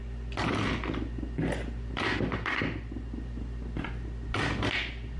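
Irregular knocks and clatters of small hard makeup items being picked up and set down on a tabletop, about eight in all, in loose pairs.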